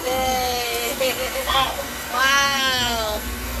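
A man's drawn-out wordless vocal sounds of relish, two long calls falling in pitch with a short one between, over a steady low rumble.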